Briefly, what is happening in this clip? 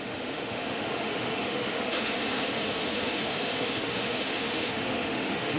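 Airbrush spraying a wet coat of heavily thinned paint, almost neat thinners.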